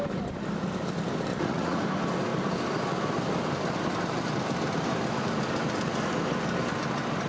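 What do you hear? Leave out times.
Motor scooter engines running steadily while the scooters ride along together.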